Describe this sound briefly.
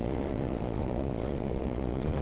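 Steady low rumble of wind buffeting the microphone.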